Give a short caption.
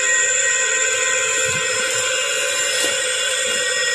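Steady high-pitched insect chorus: several constant tones sounding together without a break, with no change in loudness.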